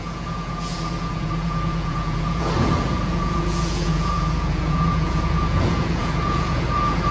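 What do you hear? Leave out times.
Rear-loader garbage truck running while its tailgate is raised to tip the load.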